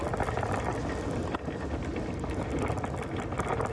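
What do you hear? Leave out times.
Shopping cart being pushed over pavement: a steady rumble and rattle of its wheels.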